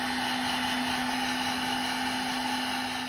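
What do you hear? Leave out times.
Handheld hair dryer running steadily, a rush of air with a steady low hum under it, blowing on a small wet drone circuit board and motor to dry them.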